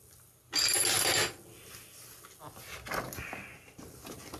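Paper rustling for about a second as a large printed magazine is closed and moved off a work mat, followed by softer handling sounds.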